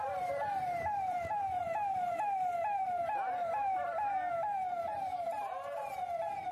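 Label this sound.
siren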